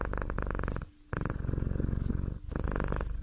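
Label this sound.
cat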